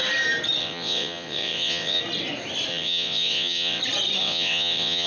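Many caged budgerigars chattering continuously together in a show hall.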